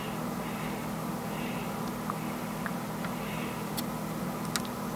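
Wooden rotary marble lift turning slowly: a few light clicks of glass marbles against the wooden cam and track, with a soft rubbing now and then, over a steady low hum.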